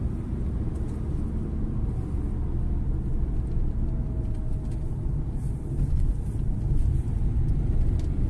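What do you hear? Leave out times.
Inside a moving car on the highway.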